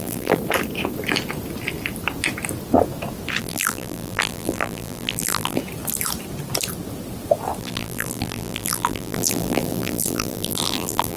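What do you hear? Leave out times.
Close-miked eating of dense chocolate cream-cheese cake.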